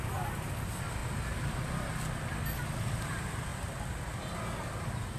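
Busy street ambience: a steady rumble of motorcycle engines with people talking in the background.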